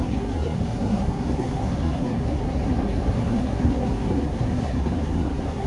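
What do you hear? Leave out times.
Steady road and engine noise inside the cabin of a vehicle cruising at highway speed, a dense low rumble that holds even throughout.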